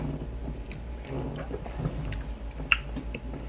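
A person quietly chewing a mouthful of donut, with a few scattered soft mouth clicks, over a faint steady low hum.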